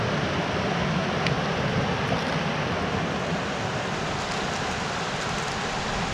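Steady rush of a shallow, rocky river flowing over boulders and small rapids.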